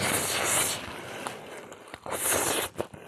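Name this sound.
slurping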